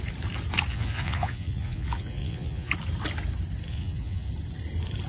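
Hands working in shallow muddy water, with a few faint small splashes, over a steady high chorus of night insects.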